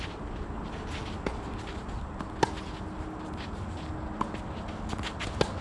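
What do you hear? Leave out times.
Tennis rally.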